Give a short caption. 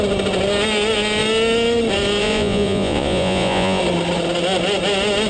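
Racing kart's two-stroke engine heard onboard at speed, its pitch rising on the straights and falling as it slows for corners.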